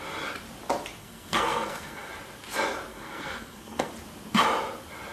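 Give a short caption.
A man's hard, effortful breathing during push-ups.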